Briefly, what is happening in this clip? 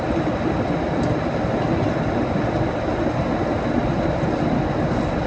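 Steady rush of engine and airflow noise inside an airliner cabin in flight.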